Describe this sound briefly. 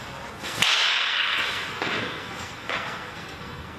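Baseball bat hitting pitched balls in batting practice.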